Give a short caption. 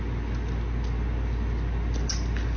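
A deck of tarot cards shuffled by hand: soft sliding with a few sharp snaps of the cards.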